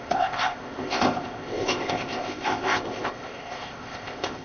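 A spatula scraping and turning bread cubes that are toasting in ghee in a frying pan: a run of irregular scrapes and light knocks, the loudest about a second in.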